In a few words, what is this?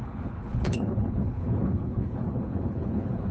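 baseball bat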